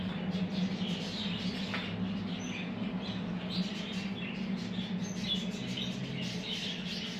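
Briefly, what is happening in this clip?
A roomful of budgerigars chattering, chirping and squawking without pause, over a steady low hum.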